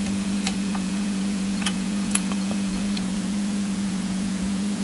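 Steady low electrical hum with a few faint ticks, as a ceramic screwdriver slowly turns the idle-current (bias) trimmer potentiometer of a Marantz 2215B stereo receiver.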